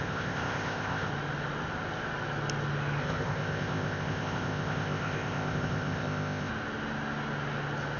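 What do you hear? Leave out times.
Steady low drone of a car ferry's machinery, heard on the enclosed car deck.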